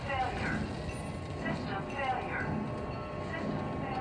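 Soundtrack of a television drama: a continuous low rumble with pitched sounds that fall in pitch, once near the start and again about two seconds in.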